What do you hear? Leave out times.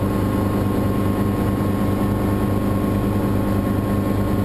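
Small aircraft's engine and spinning blades running steadily in flight, a loud constant drone with a steady hum and a thin tone near 1 kHz, heard from on board.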